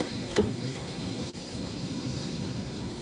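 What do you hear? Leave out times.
Steady mechanical hiss with a faint low hum, like running machinery.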